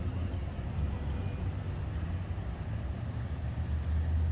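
1989 Jeep Comanche's inline-six idling: a steady low rumble, with wind noise on the microphone.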